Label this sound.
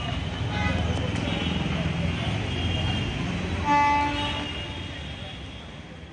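vehicle horn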